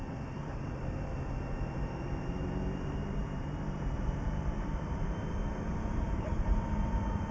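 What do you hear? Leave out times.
Motorcycle engine running steadily at cruising speed, with heavy wind and road noise; the engine pitch drifts gently up and down as the throttle changes on the curves.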